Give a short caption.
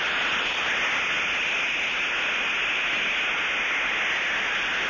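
Thermodynamic disc steam trap that has failed open, heard through an ultrasonic detector: a loud, steady, unbroken hiss of straight blow-through discharge. There is no on-off cycling in it, which is the sign of a trap failed in the open position.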